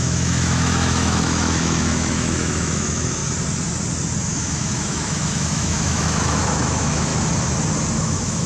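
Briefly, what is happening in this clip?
A steady engine hum, like a motor vehicle running, with a constant high hiss above it.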